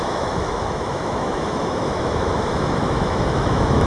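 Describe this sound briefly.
Steady wind and surf noise, with wind rumbling on the microphone.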